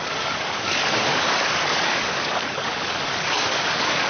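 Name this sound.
boat wash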